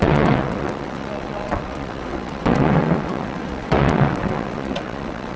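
Aerial fireworks shells bursting: three loud booms, each fading out over about a second, with a few smaller pops in between.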